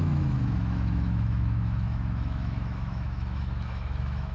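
A motor vehicle passing by: its engine tone drops in pitch at the start, then a low rumble that slowly fades away.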